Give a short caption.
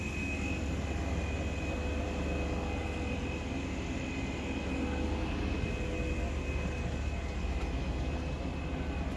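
Concrete line pump and truck mixer running together: a loud, steady machinery drone with a constant high whine over it.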